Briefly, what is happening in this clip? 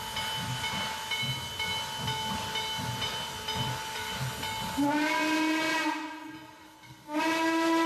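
Chesapeake & Ohio 2-6-6-2 Mallet steam locomotive No. 1309 getting under way, with a regular exhaust chuff over steady steam hiss.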